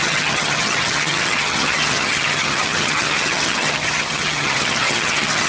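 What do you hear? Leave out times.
Heavy hail and rain pelting down: a loud, steady hiss of countless small ice stones and drops striking surfaces.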